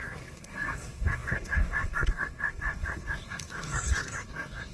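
An animal calling in a fast, even series of short nasal notes, about five a second, starting about a second in, over low thumps.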